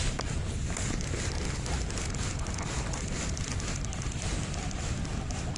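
A few sharp clicks from a phone camera being handled, the loudest about half a second in, then faint low rumble with soft, rapid high ticking.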